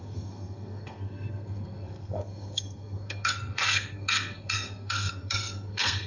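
A metal kitchen utensil scraping in about eight quick, sharp strokes, starting about halfway through, over a low steady hum.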